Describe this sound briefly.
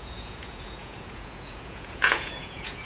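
Steady low background noise with faint high chirps.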